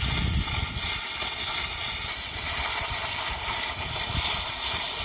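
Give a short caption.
Handheld cutting torch slicing through steel plate.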